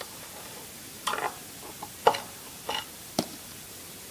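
A few short, separate clicks and squishes, about four in a few seconds: oily, icy sludge being scooped and scraped out of a small engine's open crankcase.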